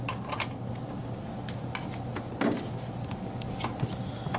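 Small scattered clicks and taps of a hand driver turning a bolt in the metal clamp hardware of a swing-away wheelchair amputee support as it is tightened down, with one louder knock about two and a half seconds in.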